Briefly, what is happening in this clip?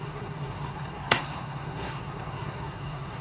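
A wooden spatula stirs and tosses vegetables in a stainless steel pot over a faint sizzle, knocking sharply against the pot a handful of times. A steady low hum runs underneath.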